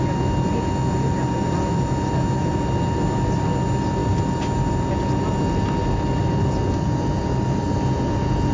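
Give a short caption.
Cabin noise of a BAe 146-100's Lycoming ALF 502 turbofans, heard from a window seat beside the engine: a steady hum with a whistle.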